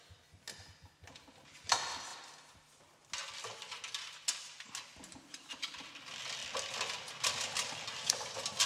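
Motorised 35 mm film rewind bench: a sharp clack about one and a half seconds in, then the rewind motor and reel running, with many quick clicks from the film and reel, growing louder toward the end.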